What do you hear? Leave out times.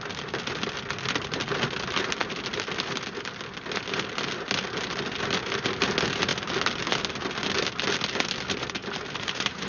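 Rain pattering on a car's windshield and roof, heard from inside the car: a dense, steady patter of many drops.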